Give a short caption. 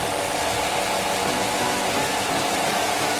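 Homemade air conditioner running: an electric fan blowing air through a refrigerator condenser coil, a steady whirring hiss.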